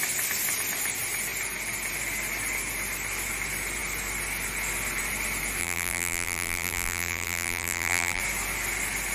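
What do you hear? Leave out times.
1100-type folder gluer running steadily: its belts, rollers and carrier wheels make a continuous mechanical clatter over a low hum, with a fast, even rattle.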